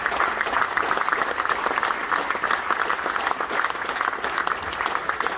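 Seated audience applauding: many hands clapping steadily.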